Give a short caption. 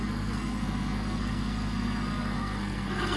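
Mahindra compact tractor's diesel engine running steadily as it drags a box blade over a gravel driveway, with the scraping and crunching of gravel and stones under the blade.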